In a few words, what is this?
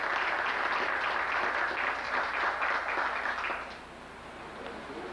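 applause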